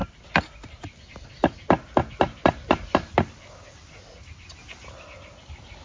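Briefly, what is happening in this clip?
Cleaver chopping a fish-paste and herb mixture on a round wooden chopping block: a few scattered knocks.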